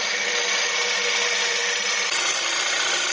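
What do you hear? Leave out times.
Wood lathe spinning a bowl blank while a turning gouge cuts the outside: a steady hum under a loud, even hiss of wood being cut.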